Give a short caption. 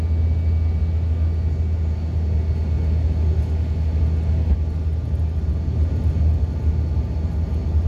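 Jet airliner cabin noise in flight: a loud, steady low rumble, with faint high whines that drift slightly in pitch.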